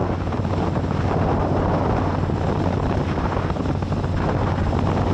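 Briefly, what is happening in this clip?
Cruiser motorcycle engine running steadily at road speed, with heavy wind rushing over the camera microphone.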